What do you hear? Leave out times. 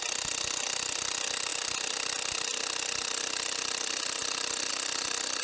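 Makita DTW1001 18 V cordless 3/4-inch impact wrench driving a 200 mm coach bolt into a log.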